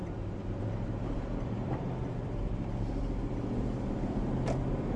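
Camper van's engine running as the van pulls out and gathers speed, heard from inside the cab; the engine hum grows slightly louder as it goes.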